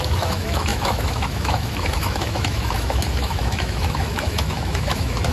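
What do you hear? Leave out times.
Hooves of several horses clip-clopping on a paved street as they walk past at close range: many irregular, sharp hoof strikes over a steady low background rumble.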